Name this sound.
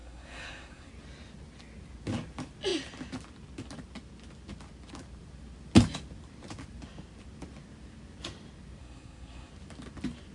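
footsteps on mat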